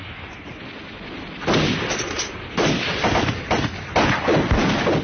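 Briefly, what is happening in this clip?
Battle gunfire from rifles.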